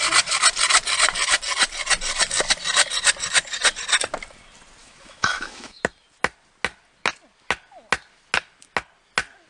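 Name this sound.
saw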